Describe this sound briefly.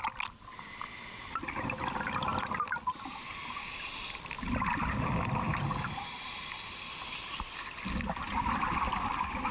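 Scuba diver breathing underwater through a regulator.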